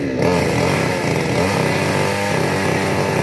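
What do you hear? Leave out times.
Two-stroke gasoline chainsaw running.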